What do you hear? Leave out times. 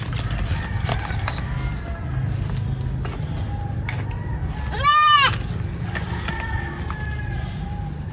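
Goat bleating.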